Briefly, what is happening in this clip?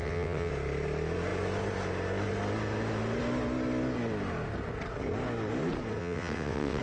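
Dirt bike engine revving up and down again and again.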